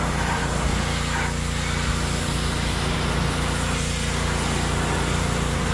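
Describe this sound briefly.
Pressure washer running steadily.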